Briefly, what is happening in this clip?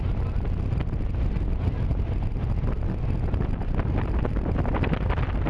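Ferry's engine running steadily with a low drone, with wind buffeting the microphone.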